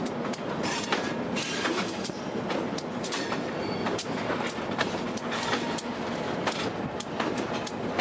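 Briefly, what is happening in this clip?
Diesel switcher locomotive rolling along jointed track, heard from its own front platform: a steady running rumble with irregular wheel clicks and knocks over the rail joints.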